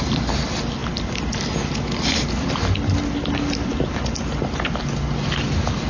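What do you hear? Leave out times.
Pug licking and mouthing a plush toy: faint, scattered small mouth clicks and smacks.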